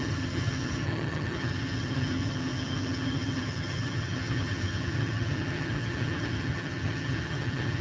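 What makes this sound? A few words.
lathe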